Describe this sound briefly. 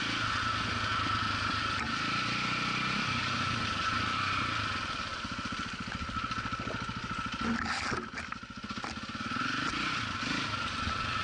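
KTM 400 EXC four-stroke single-cylinder enduro engine running under changing throttle as the bike rides a trail, heard close from a camera mounted on the bike.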